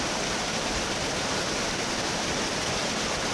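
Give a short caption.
River water rushing over rock ledges and small falls, a steady hiss.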